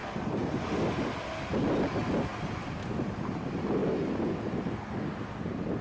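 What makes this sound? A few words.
excavator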